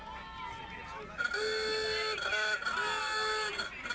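A car horn honking at a steady pitch: one long blast about one and a half seconds in, two quick toots, then another long blast and a short one near the end, over people talking.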